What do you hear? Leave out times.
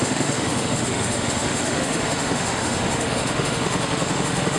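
Boeing CH-47 Chinook tandem-rotor helicopter hovering nearby.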